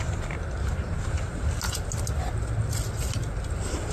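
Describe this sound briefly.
A few short, faint ticks and taps.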